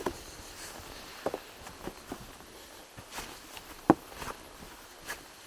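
Footsteps on a forest floor: irregular crunches and small twig snaps, with one sharper crack about three and a half seconds in.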